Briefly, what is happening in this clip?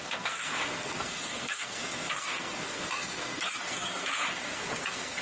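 Chestnuts and hot black roasting stones rattling and scraping in a large iron roasting pan as they are stirred.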